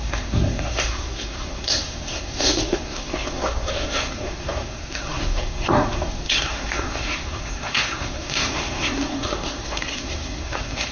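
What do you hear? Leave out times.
Close-miked eating sounds: chewing and biting chicken curry and roti, with many short wet mouth clicks and smacks.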